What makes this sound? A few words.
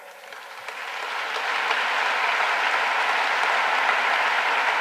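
applause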